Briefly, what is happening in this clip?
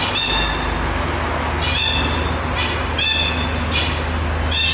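Kitten mewing.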